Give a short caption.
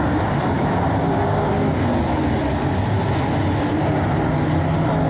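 A field of street stock dirt-track race cars running at racing speed. Many engines overlap, their pitch rising and falling again and again as the cars accelerate and lift around the oval.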